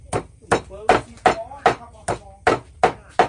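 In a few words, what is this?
knife chopping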